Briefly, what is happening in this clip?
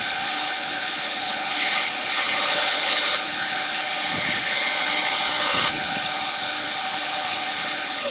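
Belt grinder running with a steady whine, growing louder in several stretches as a forged steel blade is pressed to the belt.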